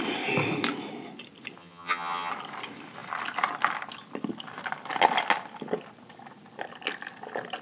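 Close-miked chewing of seafood, with wet mouth sounds and irregular small clicks.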